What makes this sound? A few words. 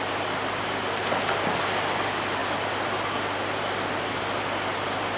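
running water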